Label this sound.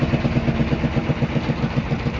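boat engine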